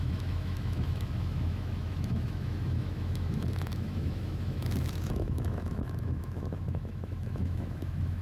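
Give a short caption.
Steady low rumble of a vehicle's running engine heard from inside the cabin, with frequent light taps of rain on the roof and windshield.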